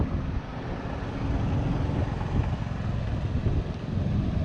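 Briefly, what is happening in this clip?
Wind rushing and buffeting over the microphone of a camera moving along on a bicycle, mixed with road noise.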